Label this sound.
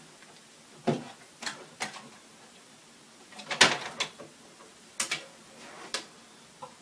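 handling noise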